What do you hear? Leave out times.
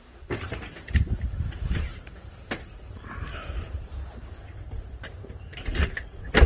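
Walking and handling noise with a low rumble on the microphone.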